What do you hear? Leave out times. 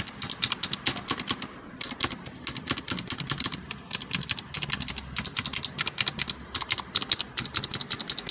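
Fast, continuous typing on a Vissles LP85 low-profile optical-switch mechanical keyboard.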